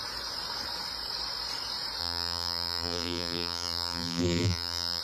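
Crickets chirring as one steady high tone. A person's voice is heard faintly about three seconds in, then a short, louder call just after four seconds.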